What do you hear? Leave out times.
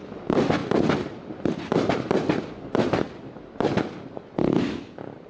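"The Great Wall" firework cake firing shot after shot, each a sharp bang that trails off.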